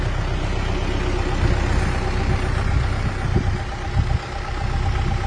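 Tractor engine idling steadily, with a brief dip in loudness a little past the middle.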